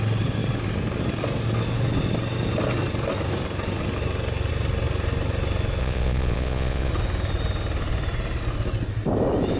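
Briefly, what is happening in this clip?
Motorcycle engine running as the bike is ridden.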